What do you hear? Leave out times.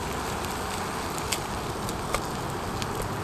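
Stir-fry sizzling in a frying pan as rice is stirred in: a steady hiss with scattered sharp crackles.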